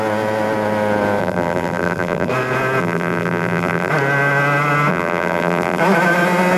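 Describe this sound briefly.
Onboard sound of a 100cc two-stroke racing kart engine at full race pace.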